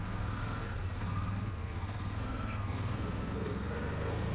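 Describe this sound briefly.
Car engine and road noise heard from inside the cabin: a steady low rumble.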